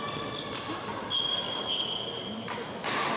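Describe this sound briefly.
Badminton play in a large hall: sharp racket strikes on the shuttlecock at irregular intervals, with short high squeaks of court shoes on the floor, all echoing. Players' voices come between the shots.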